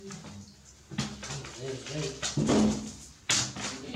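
A man's voice talking, with a sharp smack near the end.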